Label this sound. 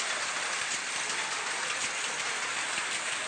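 power loom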